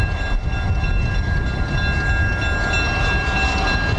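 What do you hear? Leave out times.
EMD F3A diesel locomotive's engine running, a loud steady low rumble with a steady whine of several tones over it.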